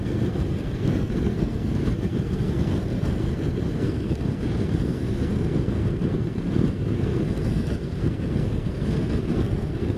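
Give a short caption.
Touring motorcycle cruising on a wet road: steady wind rush and road noise with the engine beneath it, heaviest in the low end.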